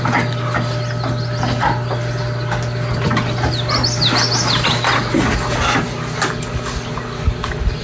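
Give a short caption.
Labrador puppies and an adult Labrador panting and scuffling over a stuffed toy in a game of tug, with scattered light clicks and knocks. A steady low hum and a few bird chirps sound behind.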